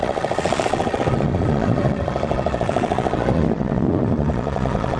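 Motorboat engine running steadily at speed, with a fast, even pulsing.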